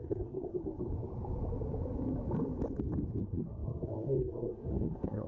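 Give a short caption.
Underwater sound picked up by a camera below the surface: a muffled, continuous rumbling and gurgling with a faint wavering hum and scattered small clicks.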